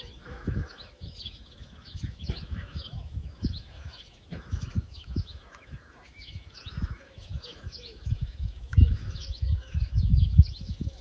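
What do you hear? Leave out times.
Wild birds chirping and singing in short high calls throughout, over irregular low rumbling bursts.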